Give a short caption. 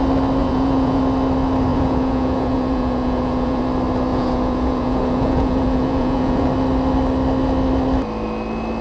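2015 Kawasaki Ninja 250's parallel-twin engine running at a steady cruising note.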